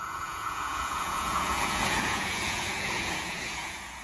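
Irish Rail 22000 Class diesel railcar running past along the platform: a rumble of wheels and engine with a slightly falling tone. It grows to its loudest about two seconds in, then eases off.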